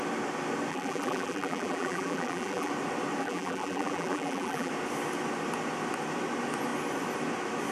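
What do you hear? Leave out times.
Steady hiss and rumble of water heating around two submerged DC water heater elements, like a kettle nearing the boil as bubbles form on the hot elements.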